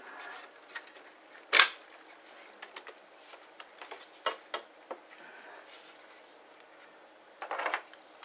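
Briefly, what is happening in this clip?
Scattered light clicks, taps and rattles of plastic housing parts, wires and small components being handled as a cordless hammer drill is reassembled, with a few sharper knocks now and then.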